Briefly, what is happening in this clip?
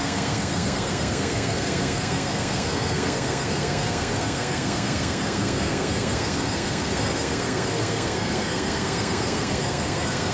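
Loud, steady drone of a running diesel engine, unchanged throughout, with a thin high whine above it.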